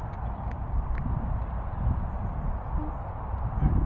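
Footsteps on grass and handling knocks from a hand-held phone being carried while walking, irregular soft thuds over a steady low rumble, the loudest thud near the end.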